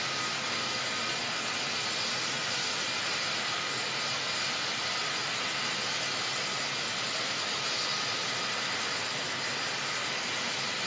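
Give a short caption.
Turbofan jet engines of Air Force One, a Boeing VC-25A (747), running on the ground: a steady, even rush of noise with a high, thin turbine whine over it.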